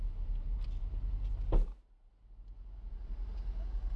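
A stopped car running with a steady low rumble, heard from inside the cabin. A single sharp thump comes about one and a half seconds in, and the sound drops away briefly after it before building back up.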